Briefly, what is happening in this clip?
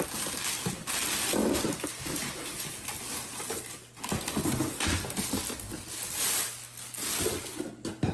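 Plastic wrapping crinkling and rustling as nonstick pots and pans are unpacked from a cardboard box, with a few sharp knocks of cookware being handled.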